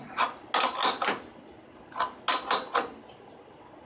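Short runs of metal clicks from a wrench being worked in strokes on the nut of a pulley installer tool, pressing a pulley onto a Saginaw power steering pump shaft. The clicks come in small groups every second or so, with quiet between.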